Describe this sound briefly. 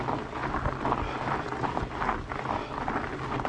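The big 4.8-inch fat-bike tyres crunching and rolling over dry, gravelly dirt on a slow, steep climb, with an uneven low rumble from the moving bike.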